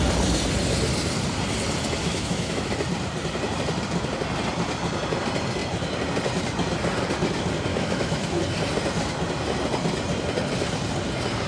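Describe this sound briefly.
KiwiRail freight train passing close.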